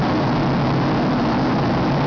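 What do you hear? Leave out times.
Steady, loud roar of engines and rushing air inside a passenger airliner's cabin in flight.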